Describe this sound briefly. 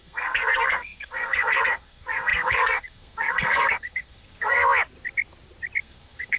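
A male quail calling over and over, the 'wong wong' call: a long run of short pitched notes in quick succession.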